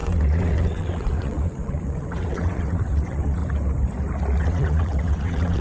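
Water rushing and splashing along the hull of a john boat under way, over a low steady rumble, with a light click near the start.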